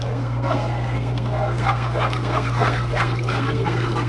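Dogs whimpering and giving short yips, many small irregular sounds one after another, over a steady low hum.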